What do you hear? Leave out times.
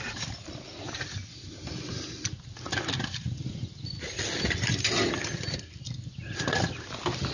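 Scattered light knocks and scrapes of firewood being handled and pushed into the firebox under a cinder-block fish smoker.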